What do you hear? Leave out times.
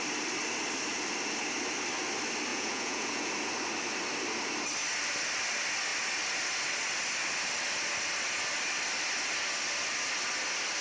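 CNC log-sawing machine running loud and steady while sawing a log fed through on its carriage.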